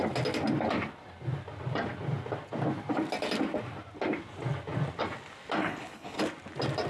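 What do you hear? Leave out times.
Irregular metallic clicks and clanks from a tractor-trolley hitch being worked by hand, like a ratchet mechanism, over a faint low pulsing.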